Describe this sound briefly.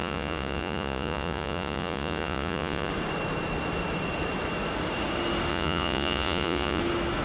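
Jet airliners taxiing on idle thrust: a steady engine rumble with a thin high whine on top.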